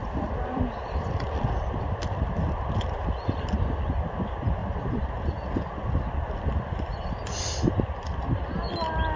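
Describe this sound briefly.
Quad roller skate wheels rolling and scuffing on a hard outdoor court, a steady low rumble scattered with small clicks and knocks from the skates.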